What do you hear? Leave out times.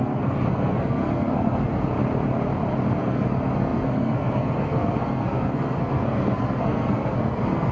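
Il-14's right-hand Shvetsov ASh-82T radial engine running steadily with its propeller turning, on a ground test run after the engine's oil cooler was replaced.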